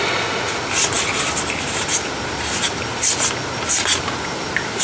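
Game cards sliding and rubbing against each other as a stack is handled and sorted, a series of short, faint swishes, the strongest about three and four seconds in.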